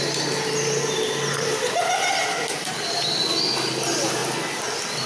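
Birds chirping and calling, with one short rising cooing call a little over one and a half seconds in, over a steady low hum.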